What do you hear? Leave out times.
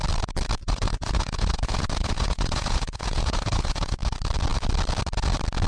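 Heavy wind rush buffeting the helmet-camera microphone of a motorcycle at highway speed, loud and near clipping, with the motorcycle's engine and road noise buried under it.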